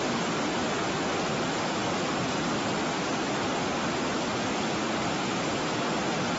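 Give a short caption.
Water cascading down rock ledges in small falls: a loud, steady rushing.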